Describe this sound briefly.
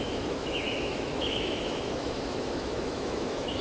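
Steady rush of a flowing stream.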